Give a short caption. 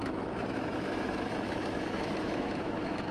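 Bench drill press running steadily, its bit boring a roughly 14 mm hole into a wooden lure blank for the lead belly weight.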